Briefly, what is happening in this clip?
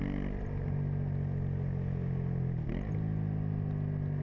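Aprilia SX 125's single-cylinder four-stroke engine through an Arrow Thunder slip-on with dB-killer and Arrow racing header, pulling under load. Its pitch climbs and drops sharply several times at upshifts.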